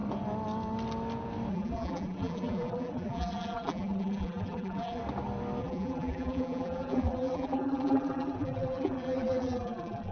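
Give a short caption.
BMW E36 M3's straight-six engine heard from inside the cabin, its revs climbing and falling again and again.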